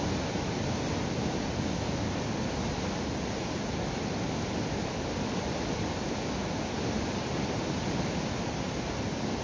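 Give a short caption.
Water gushing through the sluices of a river lock gate, a steady, unbroken rush of churning white water.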